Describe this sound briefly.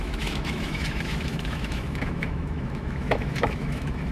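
Foil and paper food wrapper rustling and crinkling as it is handled and folded, with a few light clicks, over a steady low hum inside a car cabin.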